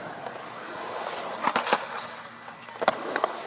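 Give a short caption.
Skateboard wheels rolling on concrete, broken by a few sharp clacks of the board.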